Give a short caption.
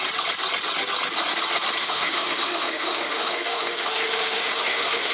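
Small model stationary steam engine running fast.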